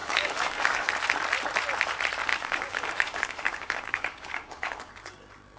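Audience applauding, a dense clapping that dies away shortly before the end.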